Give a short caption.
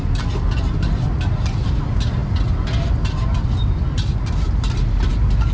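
Metal spatulas and ladles scraping and clinking against steel woks in rapid, irregular strokes while fried rice is stir-fried, over a steady low rumble from the gas wok burners.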